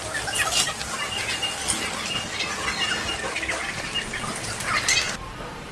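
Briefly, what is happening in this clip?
Supermarket ambience: a shopping trolley rolling and rattling along the aisle over a murmur of background voices.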